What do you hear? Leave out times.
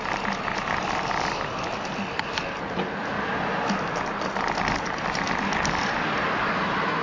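Steady rush of wind and tyre noise on a bicycle-mounted camera riding along a paved road, with many light clicks and rattles from the bike throughout.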